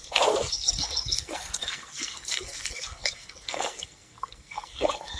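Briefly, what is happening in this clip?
A hooked tilapia splashing and thrashing at the water's surface as it is reeled in to the bank.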